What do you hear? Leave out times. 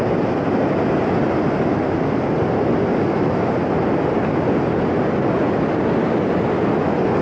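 Swollen mountain stream rushing over rocks and down a small waterfall, loud and steady throughout; the water is running high after rain.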